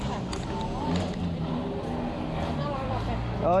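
People talking over a steady low rumble of street traffic.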